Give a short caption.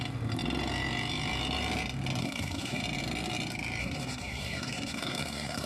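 Dirt bike engines running hard along a trail, revving up and down with the throttle, one of them a Yamaha YZ close ahead.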